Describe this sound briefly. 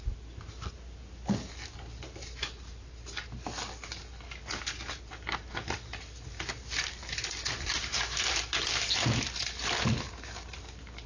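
Paper booklets and a plastic bag being handled in a cardboard box.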